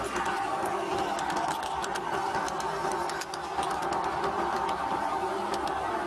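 G-scale model train's electric motor and gearing running with a steady hum, picked up close by a camera riding on the train, with irregular sharp clicks from the wheels passing over the track.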